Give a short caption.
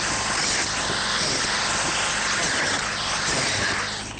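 Cutoff wheel on a grinder cutting through the rusted sheet steel of a pickup bed's wheel arch, running in long stretches.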